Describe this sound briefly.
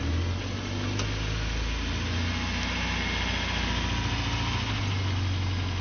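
Mercedes T1 310 van's petrol engine running at low revs while the van creeps on levelling ramps, the revs rising and falling a little.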